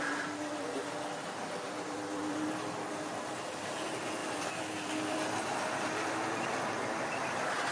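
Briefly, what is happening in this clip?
Model railway train hauling a long rake of goods vans, running steadily along the track. It grows louder as the vans pass close by.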